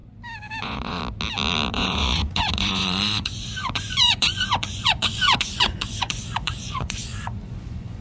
Sound effects > Objects / House appliances
Writing on a whiteboard with an Expo marker